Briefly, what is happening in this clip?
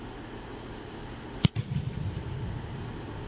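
A kicker's foot striking an American football on a field goal kick.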